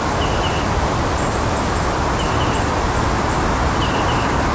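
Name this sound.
crow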